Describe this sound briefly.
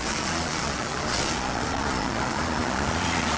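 Street traffic: car engines running on the road.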